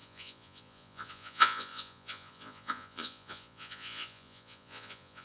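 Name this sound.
spatula scraping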